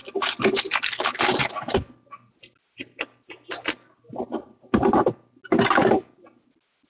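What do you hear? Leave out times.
Typing on a computer keyboard.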